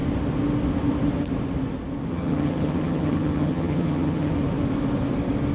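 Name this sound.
machine hum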